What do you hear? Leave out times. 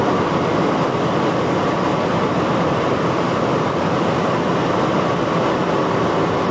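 Cabin noise of a 2018 Audi S6 Avant's 4.0 twin-turbo V8 cruising flat out at around 250–260 km/h: a loud, steady rush of wind and tyre noise over the engine's drone at about 4,000–5,000 rpm.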